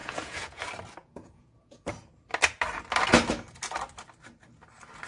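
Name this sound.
plastic packaging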